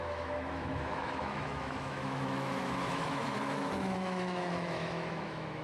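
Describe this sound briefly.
Track cars' engines running hard at speed.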